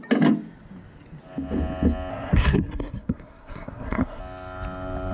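Smoke leak-detection machine switched on about one and a half seconds in, its small electric air pump humming steadily, with a few knocks and rattles as the unit is handled and hung from the hood.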